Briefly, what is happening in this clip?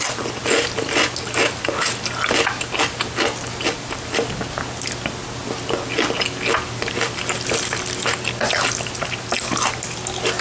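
Close-miked mouth sounds of eating rice noodles in curry with raw vegetables and fresh greens: irregular crunching, biting and wet chewing that keeps up throughout.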